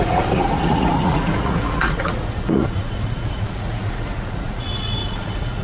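Water pouring from a plastic jug into a glass tumbler, its note rising as the glass fills, until the pour stops about two seconds in. A light clink follows, then a dull thump as the jug is set down on a table.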